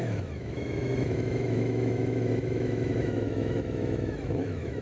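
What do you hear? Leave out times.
Motorcycle engine pulling away and accelerating, with its pitch rising through the revs.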